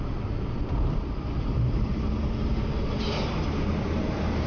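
Car road noise heard from inside the cabin while driving at speed: a steady low drone of engine and tyres, with a short hiss about three seconds in.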